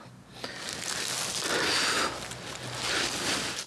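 Dry fallen leaves and ghillie-suit material rustling and crunching as a person gets up from lying in the leaf litter. The noise swells to its loudest about two seconds in and cuts off suddenly near the end.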